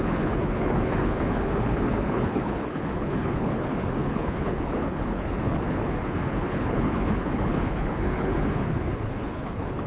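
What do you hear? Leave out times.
Yamaha MT-03 motorcycle cruising at about 40 mph, its engine running steadily under a constant rush of wind and road noise on the camera microphone.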